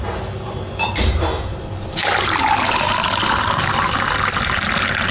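Hot milk tea being poured into a glass mug: a steady splashing pour that starts suddenly about one and a half seconds in.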